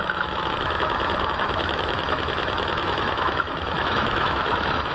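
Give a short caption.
Radio-controlled scale model boat under way, its motor running steadily with water washing along the hull, heard up close from its own deck.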